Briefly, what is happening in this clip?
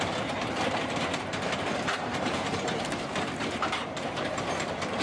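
Horse-powered treadmill running steadily, its slats and drive gearing clattering with rapid, continuous clicks as it turns the flywheel of a log splitter.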